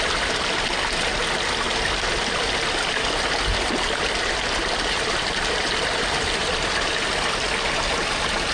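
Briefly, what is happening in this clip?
Steady rushing of a small stream or brook, with a few light taps over it.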